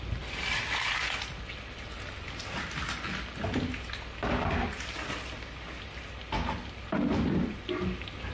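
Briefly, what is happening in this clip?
Onions frying in a pot while a wooden spoon stirs them, with scattered knocks and clatter of cookware and utensils.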